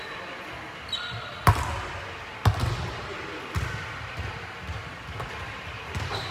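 A basketball bouncing on a hardwood gym floor: a string of hollow thumps, the loudest about one and a half and two and a half seconds in, followed by lighter ones, each echoing in the hall.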